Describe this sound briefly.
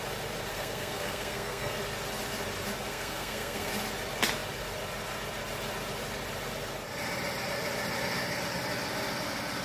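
A machine running with a steady hum.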